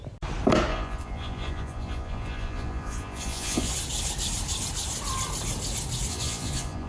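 A single sharp knock about half a second in, the loudest sound. Then, from about halfway, a dry rubbing sound for a few seconds: hands rolling a piece of floured dough between the palms.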